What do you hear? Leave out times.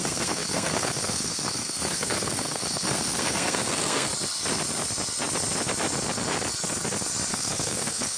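Hand-held plasma cutting torch on steel plate.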